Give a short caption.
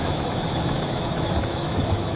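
Inside a police cruiser at well over 100 mph: a steady roar of road, tyre and wind noise with the engine underneath, and a steady high-pitched tone running through it.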